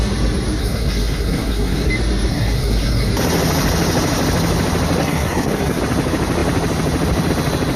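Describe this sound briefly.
Helicopter engine and rotor running steadily, heard from on board.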